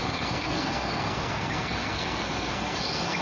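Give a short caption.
Birds chirping and calling repeatedly.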